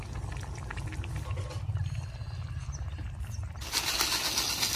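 Crisp boondi (tiny fried gram-flour balls) poured from a plastic packet into a clay bowl of curd, heard as a rustling hiss for about a second near the end. Before it there is a steady low rumble.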